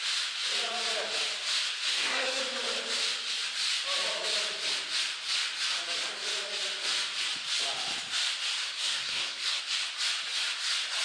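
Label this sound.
plastering tool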